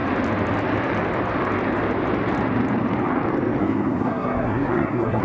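Panavia Tornado GR4's twin RB199 turbofans in reheat (afterburner): loud, steady jet noise with a rapid crackle that thins out about halfway through.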